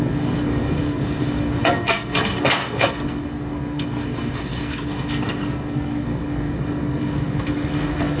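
A metal spoon clinking and scraping against a stainless steel sauté pan as mushrooms, shallots and garlic are stirred, with a cluster of clinks about one and a half to three seconds in. A steady low hum runs underneath.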